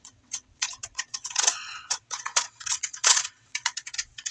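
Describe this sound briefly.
Small hard objects being handled at close range: an irregular run of sharp clicks and taps.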